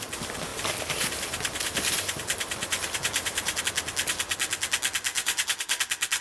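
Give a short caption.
A few scattered clicks.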